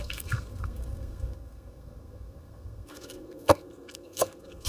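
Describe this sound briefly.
Wet perilla leaves rustling and clicking against a stainless mesh colander as they are handled and shaken to drain.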